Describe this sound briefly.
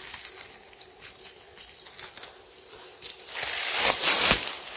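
Rustling and crinkling of dry leaf litter and handling noise as funnel chanterelles are picked by gloved hands.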